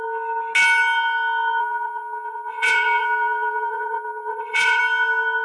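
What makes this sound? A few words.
bell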